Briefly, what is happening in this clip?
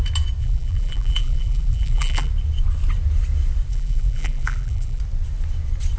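Scattered light clicks and taps from small parts and tools being handled, over a steady low hum.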